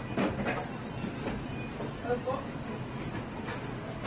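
Indoor shop background noise with faint, indistinct voices and a brief sharp click about half a second in.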